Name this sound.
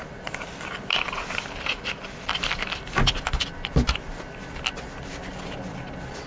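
markers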